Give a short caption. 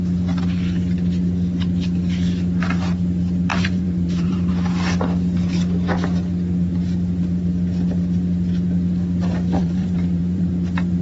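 Sheet of paper being handled and creased by hand into accordion folds: scattered short rustles and crackles, over a steady low hum.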